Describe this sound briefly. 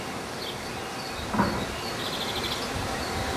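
Small songbirds calling: short high chirps repeated at intervals.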